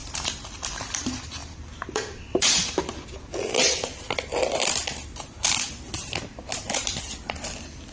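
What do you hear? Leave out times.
The packaging of a Nissin Cup Noodles instant-noodle cup crinkling and tearing as it is unwrapped and opened.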